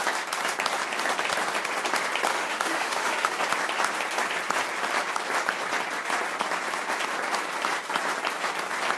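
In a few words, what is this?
applause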